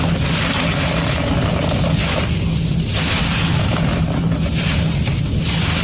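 Dense, soap-soaked sponges being squeezed in pine cleaner suds: wet squelching with the fizzing crackle of foam. It comes in repeated squeezes, with short lulls about two and a half seconds in and again near the end.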